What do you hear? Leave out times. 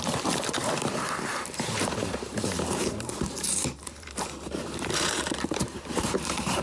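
Clear plastic packing tape being ripped and peeled off a cardboard shipping box, with the cardboard flaps scraping and crinkling: a long, irregular run of rips and sharp clicks.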